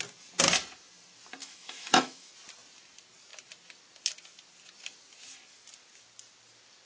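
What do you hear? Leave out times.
Hand-held hair dryer switched on: its motor whine rises as it spins up.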